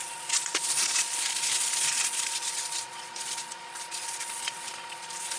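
Aluminium foil crinkling and rustling as it is wrapped and pinched into creases around a metal billy can, with a sharp crackle at the start and a few more about half a second in.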